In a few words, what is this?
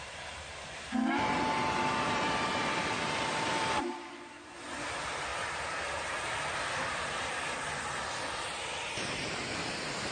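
steam locomotive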